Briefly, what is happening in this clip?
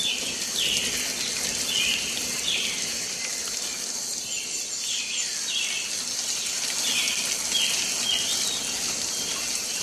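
Outdoor nature ambience.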